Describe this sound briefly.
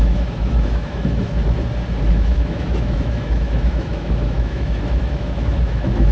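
Passenger train running at speed, heard from inside an LHB coach: a steady low rumble of wheels on the rails with rushing air noise and a faint steady hum.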